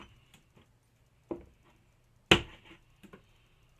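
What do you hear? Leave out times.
A meat cleaver chopping through a gray squirrel carcass onto a plastic cutting board.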